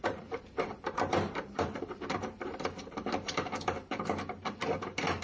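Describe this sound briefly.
Rapid, irregular clicking and light knocks of hand tools on metal and plastic as the screws holding a washing machine's drain actuator are undone.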